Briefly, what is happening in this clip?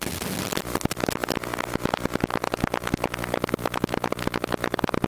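Small FPV racing quadcopter in flight, heard through its own recorded feed: a steady motor buzz buried under loud, dense crackling static.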